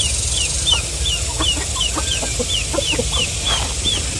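A poultry chick peeping steadily, about three short high peeps a second, with hens clucking softly underneath.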